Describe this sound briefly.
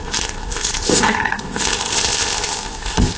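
Sonic Kayak sonification playing animal-like sounds.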